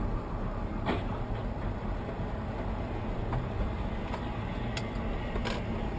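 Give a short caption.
Steady road and engine noise inside a moving car's cabin, picked up by a dashcam microphone, with a few faint clicks.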